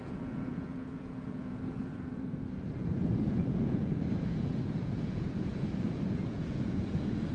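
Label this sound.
wind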